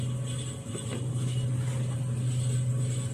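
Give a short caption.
Manual kitchen towel paper log cutting machine running with a steady mechanical hum, its saw turning as paper logs are pushed through, with a faint knock or two.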